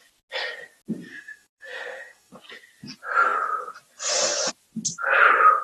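A person breathing hard from exertion: a series of about six short, breathy exhales and puffs, the longer and louder ones in the second half.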